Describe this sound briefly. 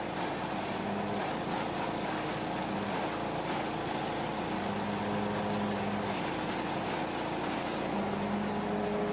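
Small single-cylinder petrol engine running a grass chopper (chaff cutter) as green fodder is fed in and cut into fine pieces. The machine runs loud and steady, and its note wavers as the engine takes up the load of the stalks.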